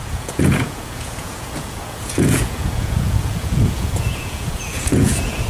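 Kick scooter landing on a sloped board again and again, its wheels and deck banging down: three loud bangs about two seconds apart, with a softer knock between the last two.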